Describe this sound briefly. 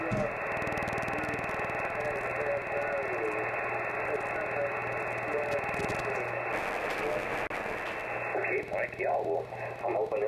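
Single-sideband voice from a distant station received on the 20-meter band through an Elecraft K3S transceiver.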